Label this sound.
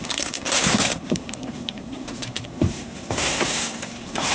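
packaging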